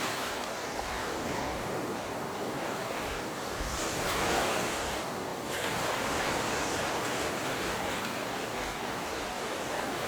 富基里, Shimen Dist., New Taipei City - The sound of the waves